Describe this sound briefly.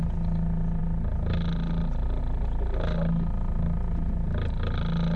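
Steady low rumble of a fishing boat's engine, with wind buffeting the camera microphone and occasional knocks.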